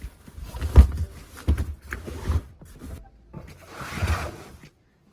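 Folded, deflated air mattress being unravelled and spread out over a rubber cargo liner: rustling and rubbing of the mattress fabric, with a thump about a second in.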